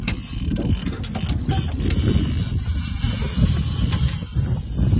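Fishing reel being cranked hard against a hooked fish, its gears and clicker making a run of rapid mechanical clicks. Under it is a steady low rumble of wind and sea.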